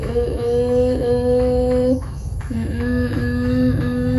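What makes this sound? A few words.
humming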